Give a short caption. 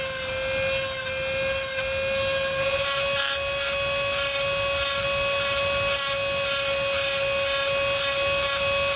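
Small handheld rotary tool running with a steady high whine as its bit engraves a pattern into a brass spoon lure.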